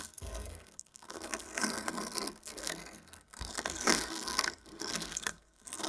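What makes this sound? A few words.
knife cutting bristles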